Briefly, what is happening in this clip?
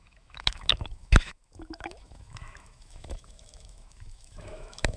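Water sloshing and gurgling around a freediver's action camera as he moves between the surface and the reef, with many scattered sharp clicks and knocks.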